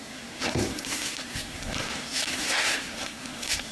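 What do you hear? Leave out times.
Handling sounds of a carved wooden walking stick being moved on a paper-covered work surface: scattered light knocks and rubs.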